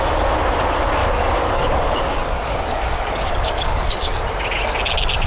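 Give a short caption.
Zitting cisticola calling.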